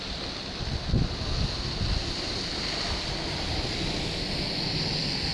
Sound effects > Vehicles
tampere bus4
bus, vehicle